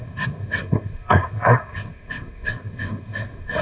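Chef's knife slicing red onion thin on a wooden cutting board: a faint, steady run of knife taps about three to four a second, with two slightly louder knocks a little over a second in.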